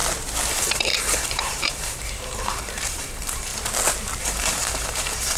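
Crinkling and rustling of the whelping box's pad and blanket bedding as puppies walk on it and are handled, with a few sharp crackling clicks about half a second in and again about one and a half seconds in.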